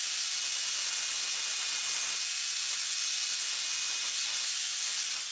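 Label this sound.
quench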